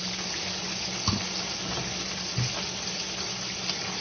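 Butter sizzling in a hot frying pan, a steady hiss, with a faint low hum underneath and one light click about a second in.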